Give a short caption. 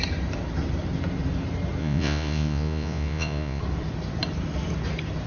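Ceramic soup spoon scooping broth from a porcelain bowl, giving a few light clinks against the bowl, over a steady low background hum.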